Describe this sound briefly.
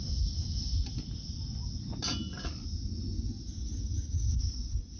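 Steady high-pitched insect chorus, like crickets, over a low rumble.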